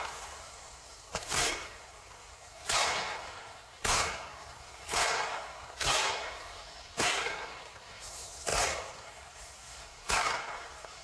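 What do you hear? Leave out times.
Italian-made Knallfrosch (jumping jack firecracker) going off.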